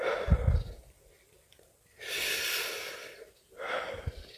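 Heavy breathing from a man eating Carolina Reaper chillies: a sharp sniffing breath about half a second in, a long breath blown out in the middle, then another sharp breath in near the end.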